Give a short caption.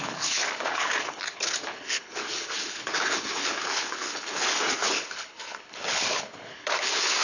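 Unboxing noises: paper and packaging rustling and crinkling as the instruction booklet is put down and the polystyrene foam insert is pulled from the cardboard box.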